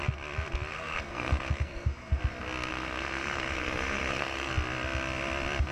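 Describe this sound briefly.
Honda 450R's single-cylinder four-stroke engine running hard over rough off-road ground, its revs rising and falling with throttle and gear changes, with frequent thumps from the bumps.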